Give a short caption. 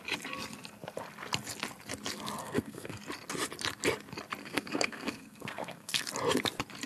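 Close-miked eating: continual chewing and crunching of mouthfuls of rice with luncheon meat and rolled omelette, and spoonfuls of kimchi stew, in irregular moist clicks and crackles.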